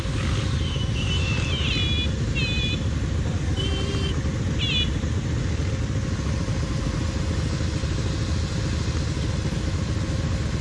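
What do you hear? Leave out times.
Quad (ATV) engine idling steadily close by.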